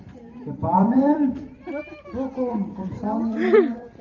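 Several people's voices talking and calling out close by, some held and drawn out with rising-and-falling pitch, loudest about a second in and again near the end.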